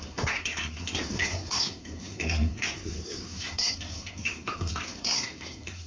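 Soft, oily maida dough being kneaded by hand in a stainless steel bowl: irregular wet squishes and squelches as the fist presses and squeezes the dough, with a few sharper sticky smacks and light knocks against the bowl.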